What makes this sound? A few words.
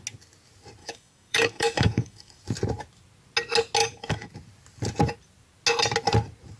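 hand tools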